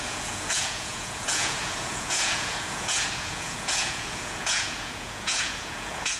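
Polish Pt47 two-cylinder steam locomotive (Pt47-65) working slowly, its exhaust chuffing at a little more than one beat a second, sharper and softer beats alternating.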